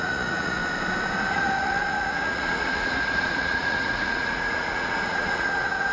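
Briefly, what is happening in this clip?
Multiplex FunCub RC floatplane in flight, heard from the onboard camera.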